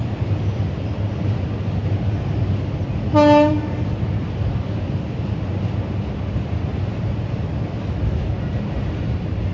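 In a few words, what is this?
horn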